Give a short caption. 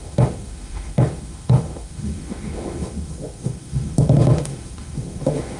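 Thin flat-tip voltage-tester screwdriver prying staples up out of a wooden canvas stretcher frame: irregular small clicks and scrapes of the steel tip against the staples and wood.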